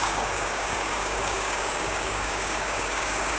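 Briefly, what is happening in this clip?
A steady, soft rush of water noise, with a few faint ticks.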